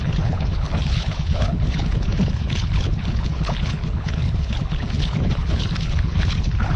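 Wind rumbling on the microphone over water lapping and splashing against a wooden boat's hull.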